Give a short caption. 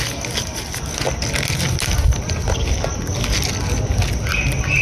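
Scattered light crackles of a plastic snack wrapper being handled and chewed by a macaque.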